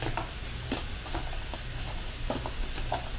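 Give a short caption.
Hands working a small cardboard card box: scattered small clicks, taps and scrapes of cardboard and card stock as cards wedged tight inside are eased loose, over a steady low hum.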